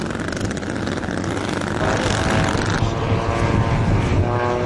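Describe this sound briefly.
Zenoah 22cc petrol engines of a large-scale model airliner running as it taxis. After a cut, heard at close range, an engine runs with a steady, even-pitched note.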